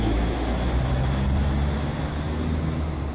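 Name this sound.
traffic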